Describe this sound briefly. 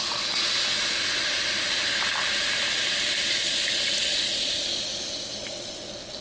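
Sparkling water poured from a can over ice into a glass, hissing and fizzing as it fills.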